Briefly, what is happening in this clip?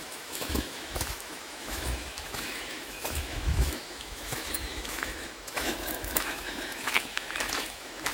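Footsteps of people walking on a dirt forest trail with roots and stones: irregular soft steps, with a few low thumps on the microphone.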